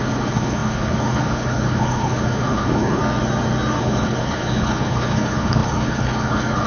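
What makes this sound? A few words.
engine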